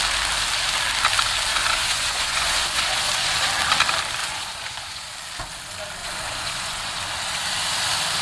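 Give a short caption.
Food frying in hot oil in a pan.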